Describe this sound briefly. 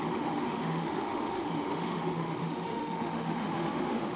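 Pillar drill press running, its bit drilling holes through a steel disc: a steady motor hum with a constant high tone over the noise of the cut.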